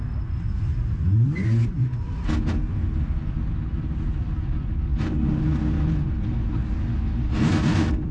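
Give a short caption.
A motor vehicle's engine running with a steady low rumble. There are a few brief, louder noisy surges.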